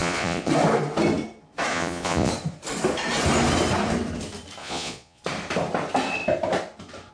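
Rapid, loud clattering and banging of kitchen crockery and cupboard doors, which cuts off suddenly about six and a half seconds in, leaving a faint steady whine.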